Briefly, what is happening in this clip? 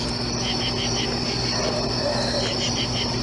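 Night-time insect chorus: a steady high-pitched trill.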